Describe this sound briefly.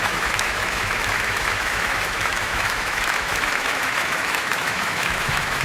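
Concert audience applauding: dense, continuous clapping at an even level.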